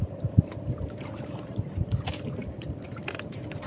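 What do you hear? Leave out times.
Small outrigger fishing boat's engine running steadily while under way, with water and wind noise and scattered short clicks and knocks.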